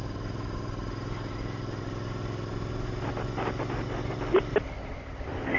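Royal Enfield Interceptor 650's parallel-twin engine running steadily at a cruise, a low even drone. Two brief sharp blips come a little past halfway.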